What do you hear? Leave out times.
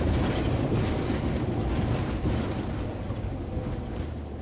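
Scania N94UB OmniCity bus heard from inside the saloon: its 9-litre five-cylinder diesel engine and running gear rumble steadily as it drives along.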